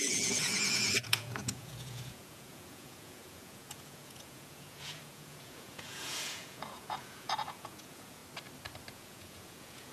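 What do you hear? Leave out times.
Metal parts of a Toyan L400 mini engine clicking and knocking together as the valve cover is set on.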